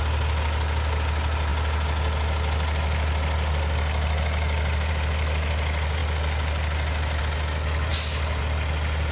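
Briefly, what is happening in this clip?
Caterpillar 3126 inline-six diesel in a 2003 Ford F-650 idling with a steady low drone.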